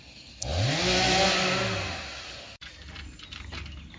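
A motor engine revs up quickly, holds, then drops in pitch. It starts suddenly about half a second in and stops around two and a half seconds in.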